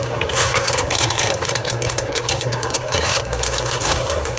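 Paper envelope and clear Mylar tag sheets being handled and turned over by hand: a faint, irregular run of small clicks and crinkles.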